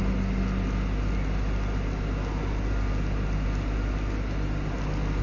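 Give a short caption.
Engine of the marina's boat-stacking machine running steadily: a low, even drone.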